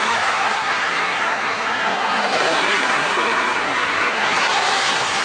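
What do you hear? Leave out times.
Highway traffic going past: a steady rush of tyre and engine noise that swells and fades several times as cars pass one after another.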